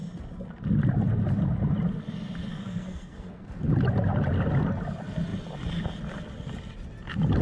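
A scuba diver breathing through a regulator underwater. Three loud, low rumbles of exhaled bubbles come about three and a half seconds apart, with a softer hiss of inhaling between them.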